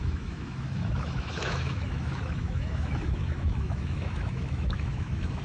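Wind buffeting the microphone: an uneven low rumble.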